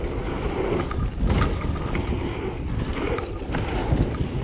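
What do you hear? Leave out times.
Wind buffeting a helmet or action camera's microphone during a fast mountain-bike descent, with a constant low rumble from the tyres and frequent rattling clicks from the bike.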